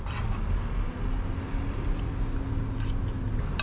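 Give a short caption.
Parking-lot traffic.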